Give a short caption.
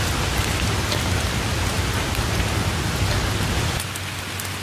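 Steady rain falling on tall grass and the leaves of a bushy tree, a dense patter of drops.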